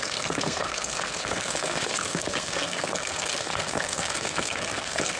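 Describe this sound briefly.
Chicken wings deep-frying in hot oil: a steady sizzle full of fine crackling pops.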